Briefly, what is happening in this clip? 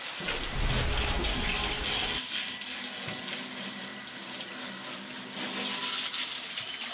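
Water from a garden hose spraying onto the steel boom and body of an excavator.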